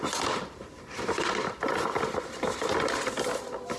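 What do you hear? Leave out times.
Stiff paper shopping bags, with a smooth, almost waxed finish, rustling and crinkling as they are handled and folded, in irregular crackles and taps.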